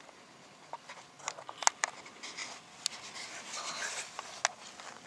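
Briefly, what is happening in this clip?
Close handling noise of a hand-held camcorder as it is swung around.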